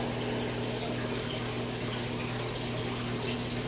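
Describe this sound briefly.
Steady running water and low hum from a reef aquarium's circulation equipment.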